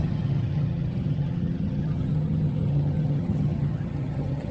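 Vehicle cabin noise while driving at a steady speed: the engine's low drone mixed with road and tyre noise, heard from inside the cabin.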